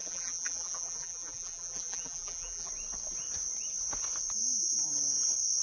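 Steady high-pitched drone of forest insects, growing a little louder toward the end, with faint footsteps on a rocky trail underneath.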